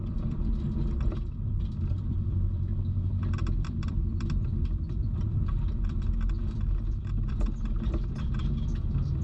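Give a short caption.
Subaru Impreza WRX STI's turbocharged flat-four engine running at speed, heard from inside the cabin with road noise.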